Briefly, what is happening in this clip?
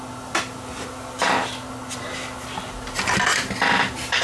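Fingers handling a camcorder circuit board and the electrolytic capacitor laid flat on it.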